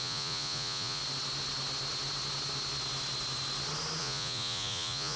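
A drone's motors and propellers running with a loud, steady whine over a low hum; the pitch rises and dips back twice, about four seconds in and again near the end, as the motors change speed.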